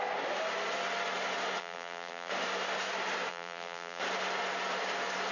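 Metal lathe running with its three-jaw chuck spinning at speed: a steady hum of motor and headstock gears whose main tone settles slightly lower about half a second in.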